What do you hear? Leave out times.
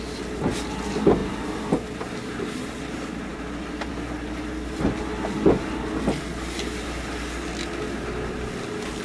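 Steady mechanical hum of harbour machinery, such as a moored boat's engine or generator running.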